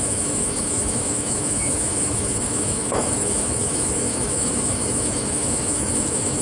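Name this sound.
hiss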